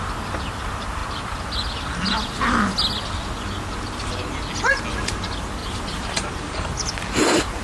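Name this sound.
outdoor ambience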